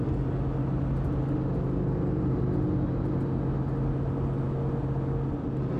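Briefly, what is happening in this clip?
Steady engine drone and road noise heard from inside a moving vehicle on the highway.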